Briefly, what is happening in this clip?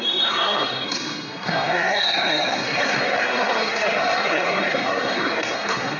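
Spectators and players chattering in a large, echoing school gym during a volleyball match. Three short, steady high-pitched tones cut through the chatter.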